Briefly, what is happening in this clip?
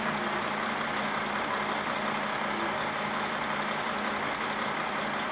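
KiHa 40 diesel railcar's underfloor engine idling steadily while the car stands still.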